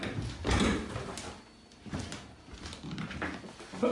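Handling and movement noises: rustling and shuffling, with one sharp knock just under a second in and a few smaller bumps after it.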